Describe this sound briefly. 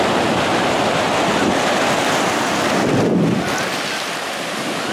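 Ocean surf washing over the shallows, with wind blowing on the microphone.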